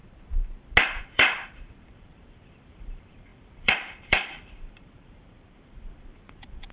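Vektor SP1 9x19mm pistol fired in double taps: two pairs of sharp shots, each pair about half a second apart and the pairs about three seconds apart, with one more shot at the very end.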